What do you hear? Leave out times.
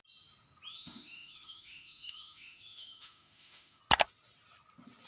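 Wooden sticks beating leafy branches, irregular sharp cracks over rustling leaves.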